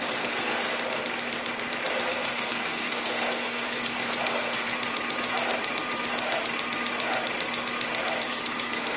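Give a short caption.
Metal lathe running steadily while roughing out the internal Morse taper 4 in an adapter sleeve, the tool cutting metal.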